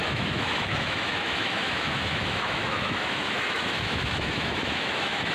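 Steady wind noise, with the wind buffeting the phone's microphone.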